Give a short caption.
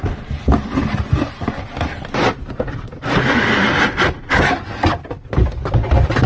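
Cardboard packaging of a Sennheiser HD6XX headphone box being handled: scattered taps and knocks with rubbing as the box is turned over.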